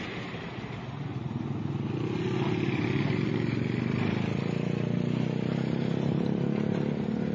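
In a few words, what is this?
motorcycle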